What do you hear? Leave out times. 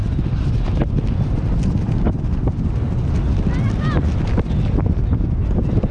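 Wind buffeting a helmet-mounted camera's microphone as a pony gallops, a loud rumbling rush with frequent short thuds from the pony's hoofbeats running through it.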